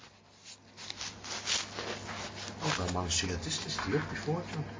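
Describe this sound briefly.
A few sharp clicks and handling knocks.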